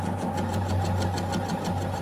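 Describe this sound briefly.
Metal lathe running with a crankshaft spinning in its chuck while a cutting tool turns down the crankshaft's end journal.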